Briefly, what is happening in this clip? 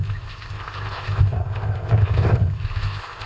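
Water rushing and splashing in uneven swells over a steady low rumble.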